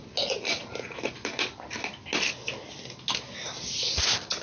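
Plastic bottle of Prime Lemon Lime sports drink being handled and opened for tasting: a faint, irregular run of sharp clicks and crinkles, with a short hiss near the end.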